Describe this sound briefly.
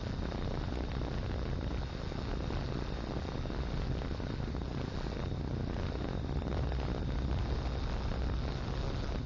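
Steady whirring hum of a camera-carrying quadcopter's motors and propellers, with wind rushing over its microphone.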